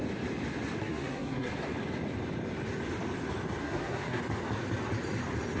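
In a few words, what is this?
freight train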